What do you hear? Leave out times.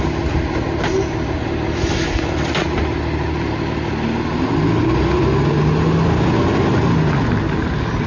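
Freightliner garbage truck with a Heil PT1000 rear-loader body running.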